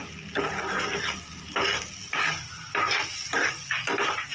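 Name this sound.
spoon stirring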